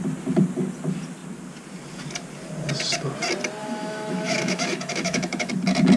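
Woven exhaust heat wrap being stretched and wound tightly round a metal exhaust pipe: faint scratchy rustling of the fabric with scattered small clicks and taps.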